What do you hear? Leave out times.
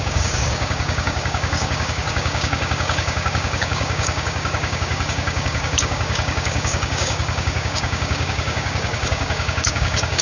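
An engine runs steadily with an even low hum, and a few sharp clicks sound over it.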